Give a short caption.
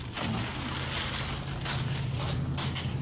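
Plastic buckets of cellophane-wrapped flower bouquets kicked over.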